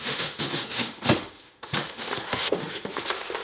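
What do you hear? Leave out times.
Cardboard box being opened and handled: flaps and panels scraping and rubbing.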